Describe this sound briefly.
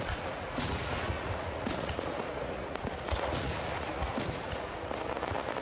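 Aerial fireworks shells bursting one after another.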